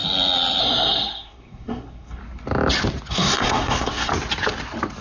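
A recorded bee buzz played from a toy sound-book's button pad, a steady drone that stops about a second in. Then a paper page of the book is turned, a loud rustle of paper.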